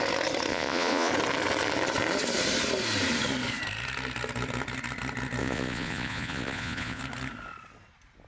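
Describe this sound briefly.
Toyota Cressida drag car's 2JZ straight-six engine revving in repeated sharp rises in pitch, with steadier stretches of running between them.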